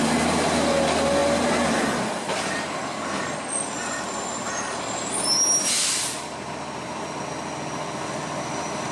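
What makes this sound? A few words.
garbage truck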